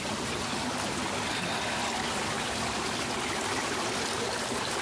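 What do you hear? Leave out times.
Shallow rocky mountain stream rushing and splashing over stones in a steady wash of water.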